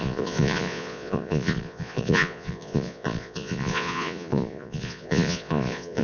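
Raw chicken pieces with oil, onion and spices being mixed by hand in a metal pot: uneven stirring strokes, two or three a second, with the food and hand knocking against the pot's sides.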